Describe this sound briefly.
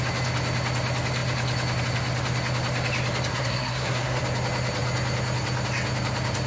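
Hoover Dynamic Next front-loading washing machine running a wash, its drum tumbling the load with a steady low motor hum.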